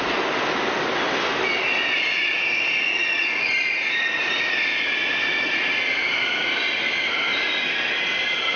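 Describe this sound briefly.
New York City Subway train pulling into an underground station.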